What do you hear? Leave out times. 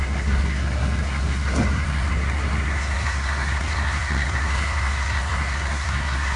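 Turbocharged 6.2L diesel V8 of a modified 1982 Chevrolet K20 idling steadily, with a steady high whine over the engine's low drone.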